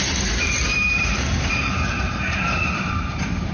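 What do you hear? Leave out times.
A freight train of container flat wagons rolling past and fading as it draws away.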